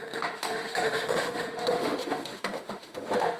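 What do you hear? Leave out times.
Empty plastic water bottle crinkling and crackling in irregular crunches as a puppy chews it and pushes it across a tile floor.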